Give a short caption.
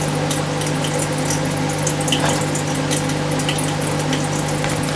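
Small aquarium filter running: a steady low hum with water trickling and dripping, and small irregular ticks throughout.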